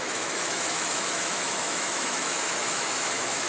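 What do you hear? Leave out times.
Firecracker-making machine running with a steady, dense mechanical noise.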